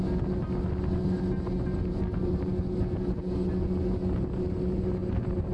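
Mercury FourStroke outboard motor running at high speed, pushing the boat across a river. Its pitch holds steady over the rush of water off the hull.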